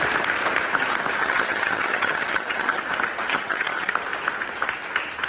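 Crowd applauding, with some sharp single hand claps close by; the applause thins out near the end.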